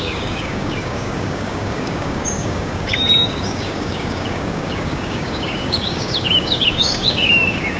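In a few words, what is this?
birds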